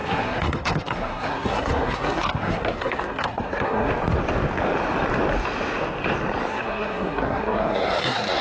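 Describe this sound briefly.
Ice hockey skates scraping and carving on the ice, with many sharp clacks and knocks of sticks and puck, picked up close by a camera inside a goalie mask. A hissing scrape grows louder late on.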